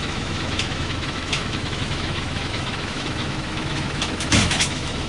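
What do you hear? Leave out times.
Diesel engine of a Thaco Forland truck loaded with acacia logs, working hard under load as it climbs a steep dirt track toward the listener.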